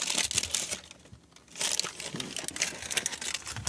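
A paper pharmacy bag crinkling and rustling as it is handled and opened, in two spells with a short lull about a second in.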